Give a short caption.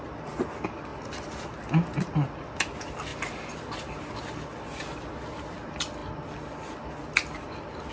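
Close-miked biting and chewing of a breaded spicy chicken sandwich, mouth closed: scattered small wet mouth clicks and crunches.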